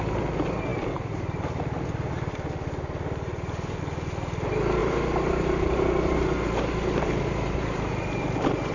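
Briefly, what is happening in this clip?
Motorcycle engine running under way over a rough, muddy road, its pitch rising and falling as the throttle changes, with scattered knocks and rattles from bumps.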